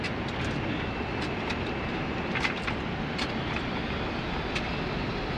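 Steady rush of airflow and engine noise inside a Boeing 767 cockpit on final approach, with a few light clicks around the middle.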